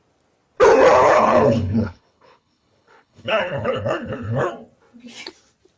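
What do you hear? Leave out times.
Husky-type dogs vocalizing at each other in four separate bursts of howl-like, whining 'talk', with gaps between them.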